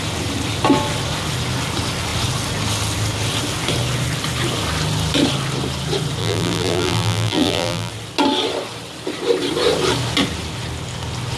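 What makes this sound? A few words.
frying food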